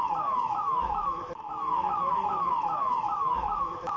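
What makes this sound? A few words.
siren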